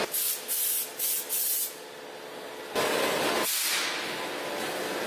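Pneumatic spray gun hissing as it lays black protective coating on the van's floor seams. It starts with a longer spray, then four quick short bursts, a pause, and another spray.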